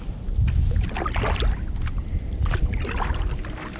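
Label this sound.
kayak paddle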